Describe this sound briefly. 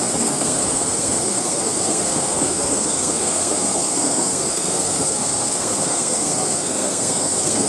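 Steady outdoor wind and water noise, even throughout with no distinct events, under a constant high hiss.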